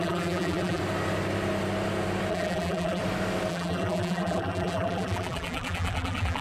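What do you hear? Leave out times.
Steiger Tiger III ST-450's Cummins KTA-1150 turbocharged six-cylinder diesel running steadily under load as the tractor pulls a tillage implement.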